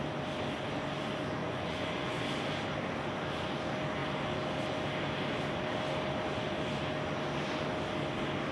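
Boeing 737-800's CFM56-7B jet engines running during the landing rollout: a steady rushing noise with a steady whine on top.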